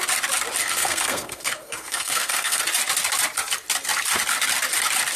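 Wire whisk beating yogurt and water in a bowl: a fast, uneven run of clicks and taps as the wires strike the bowl, easing off briefly twice.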